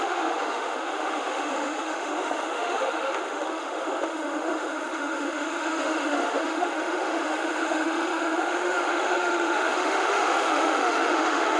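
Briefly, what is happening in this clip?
Loaded diesel tipper truck driving away, its engine rising in loudness and pitch as it pulls off.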